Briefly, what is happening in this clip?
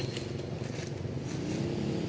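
A steady low engine hum from a motor vehicle running.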